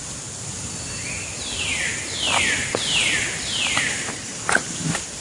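A songbird singing a run of four clear whistles, each sliding down in pitch, then a few short higher notes about a second later, over a faint steady hiss. A sharp knock a little before five seconds in is the loudest sound, with a few softer taps around it.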